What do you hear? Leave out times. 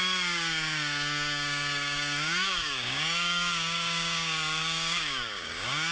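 Top-handle chainsaw cutting into a maple trunk at high revs.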